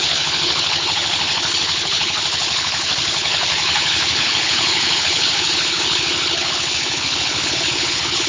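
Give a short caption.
Homemade sawmill bandsaw running steadily as its blade rips a log of weru wood into slabs, a continuous mechanical drone with cutting noise.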